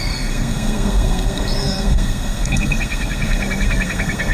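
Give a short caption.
Small birds singing.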